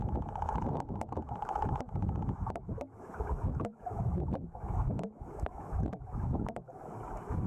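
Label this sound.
stream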